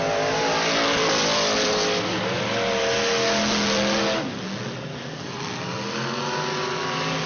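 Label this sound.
car engine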